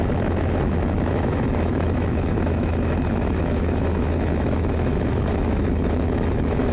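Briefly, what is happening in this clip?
Motorcycle riding at road speed: a steady engine drone with a low hum, under constant wind and road rush.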